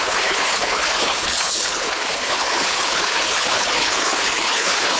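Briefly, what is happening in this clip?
Shallow river riffle running over cobbles: a steady, even wash of rushing water.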